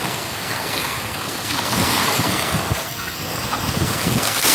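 Small waves washing up onto a sandy beach, with wind buffeting the microphone; a wave washes in louder near the end.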